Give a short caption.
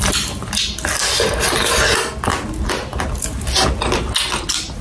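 Close-miked chewing and crunching of fried quail, a dense run of quick crackling clicks and wet mouth sounds.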